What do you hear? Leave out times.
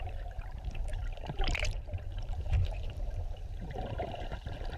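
Muffled underwater sound of water rushing around a submerged camera as a swimmer strokes along: a steady low rumble with surges of swishing, and a few sharp clicks and knocks.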